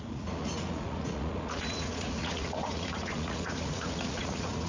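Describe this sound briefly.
Food sizzling in a hot frying pan.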